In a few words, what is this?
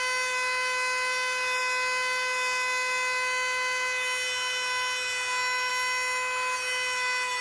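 power tool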